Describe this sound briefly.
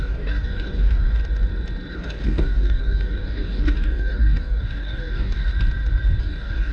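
Bicycle riding along a forest track: a constant low rumble from the ride, with a few sharp knocks from bumps and a steady high whine.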